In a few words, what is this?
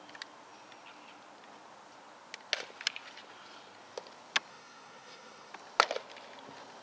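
softball glove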